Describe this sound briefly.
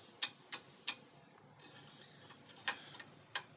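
Thin sheet-metal edge guide of a Ryobi circular saw clicking against the saw's base as it is rocked in its slot.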